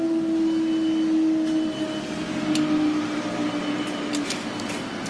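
Level crossing barrier machinery raising the barrier arms: a steady motor hum that fades out about four and a half seconds in as the arms reach upright, with a few sharp clicks near the end.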